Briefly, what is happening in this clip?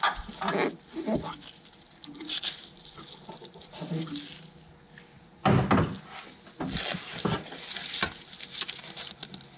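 Handling noise from work on a car's A/C lines.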